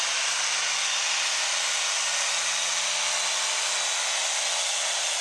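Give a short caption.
Turbocharged diesel engine of an International 1066 pulling tractor at full throttle, pulling a weight-transfer sled. It is a loud, steady, rushing engine and turbo noise, and the engine note sags slowly as the sled's load builds.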